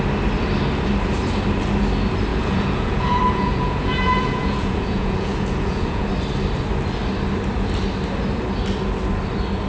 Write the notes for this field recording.
Metro M2 Riponne Station outside, SCHOEPS MSTC 64 U, Sonosax préamp Edirol R09, by Jean-Philippe Zwahlen